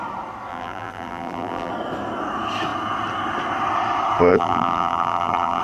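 Small canister-top camp-stove burner on a propane cylinder running with a steady, even hiss, its flame heating an engine cylinder to free a stuck piston. The hiss swells in about a second in and then holds level.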